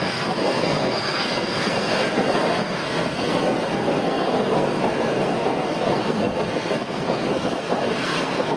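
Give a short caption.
CAC Sabre's Rolls-Royce Avon turbojet running at low taxi power.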